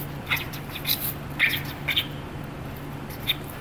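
Felt-tip marker writing on corrugated cardboard: a handful of faint, short squeaks of the tip dragging across the card, spread irregularly as words are written.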